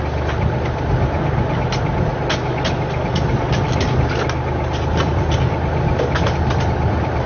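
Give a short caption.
Narrow-gauge diesel train running along the track: a steady low engine drone, with irregular sharp clicks and rattles from the wheels on the rails.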